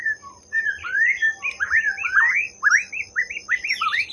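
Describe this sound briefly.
White-rumped shama singing: a long run of varied whistled phrases, short rising and falling notes and rapid trills.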